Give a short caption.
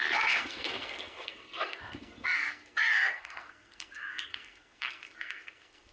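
House crows cawing, many short harsh calls from several birds one after another.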